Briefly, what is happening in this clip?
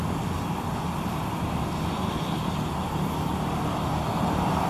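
Street traffic.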